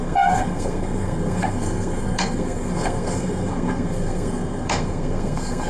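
Irregular knocks and clicks of a kitchen knife and hands working on a chopping board, about six in all. The loudest is a clink with a brief ring about half a second in. A faint steady hiss lies underneath.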